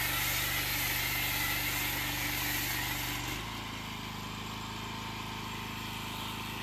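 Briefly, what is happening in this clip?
Pressure washer engine running steadily while a foam cannon sprays foam with a hiss. The spray stops and starts several times as the trigger is let go and squeezed again, and the engine note shifts with each change.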